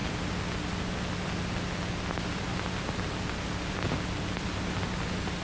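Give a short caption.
Hiss and low hum of an old film soundtrack between narration lines, with about five faint clicks scattered through it.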